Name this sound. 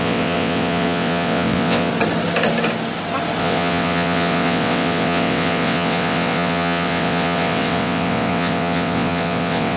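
hammer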